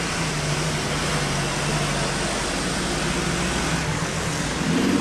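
Off-road 4x4 engine running steadily, its note rising a little about four and a half seconds in.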